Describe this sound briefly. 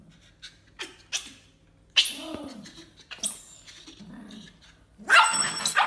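Small brown poodle yelping and whining in several short outbursts.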